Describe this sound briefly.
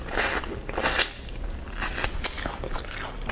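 Close-miked crunching bites and chewing of crispy battered fried chicken, with dense, irregular crackles of the coating breaking throughout.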